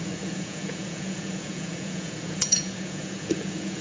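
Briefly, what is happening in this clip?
Kitchenware clinking against a metal bowl while seasonings are added.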